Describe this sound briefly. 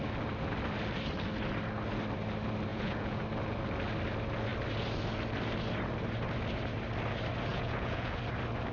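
Motorcycle engine running steadily at cruising speed, with wind rushing over the microphone.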